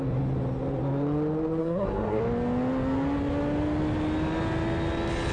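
Suzuki Hayabusa's inline-four engine, fitted with a K&N air filter, running loud under throttle. The note holds for about two seconds, then climbs steadily in pitch as the bike accelerates.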